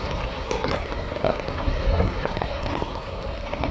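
Heavy rain pattering steadily on a tarp and the wet forest floor, with scattered sharp drips. A stream of rainwater pours off the tarp's edge and splashes onto the soaked ground.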